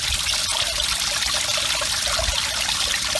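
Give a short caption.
Water from a small garden waterfall splashing and trickling steadily over two stone ledges into a shallow pond. A few short low thumps break through.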